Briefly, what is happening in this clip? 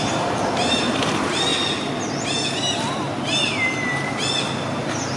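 Outdoor forest ambience of birds or insects calling.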